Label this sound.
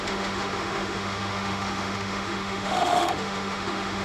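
drill press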